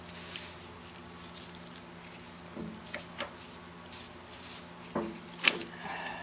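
Metal clinks, knocks and a short scrape from a steel bar turning a forklift wheel-hub nut off its axle threads, in a string of sharp strikes in the second half, the loudest about five and a half seconds in. A steady low hum runs underneath throughout.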